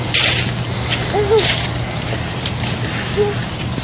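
Footsteps on wet leaves and mud, about one step a second, each a short wet crunch, with a person laughing at the start and brief voice sounds in between.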